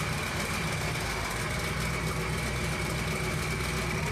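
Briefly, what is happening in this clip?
Twin-turbo Ford Windsor stroker V8 engine running steadily.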